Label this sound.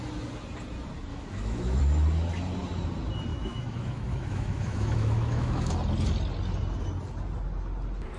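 car engine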